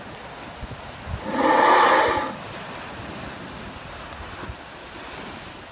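Ocean surf washing over lava rock, with one loud drawn-out shout of "whoa!" lasting about a second, starting one and a half seconds in, as a wave bursts into spray over the rocks.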